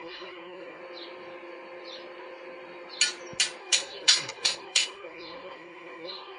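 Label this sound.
hammer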